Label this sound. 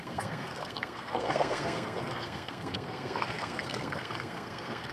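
kayak paddle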